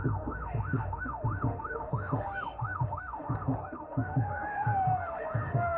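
Convoy escort vehicle's siren in a fast yelp, rising and falling two or three times a second, over a regular low thumping beat. A second, slower wavering siren tone joins about three and a half seconds in.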